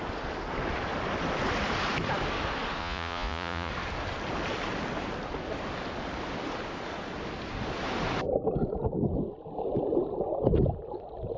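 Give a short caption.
Surf washing and wind buffeting the microphone.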